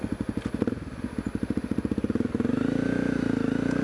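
Motorcycle engine running at low speed while riding slowly, its exhaust coming as a quick, even beat of pulses that smooths into a steadier run about two and a half seconds in.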